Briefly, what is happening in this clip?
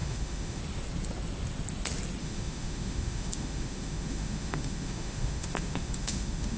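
Wood campfire crackling.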